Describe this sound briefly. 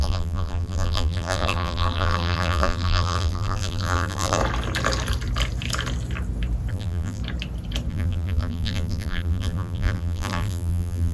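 Hot water poured from a kettle spout into a ceramic mug onto a tea bag.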